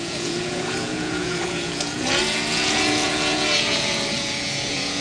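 Radio-controlled model airplane flying overhead, its motor and propeller running at a steady pitch that climbs sharply about two seconds in.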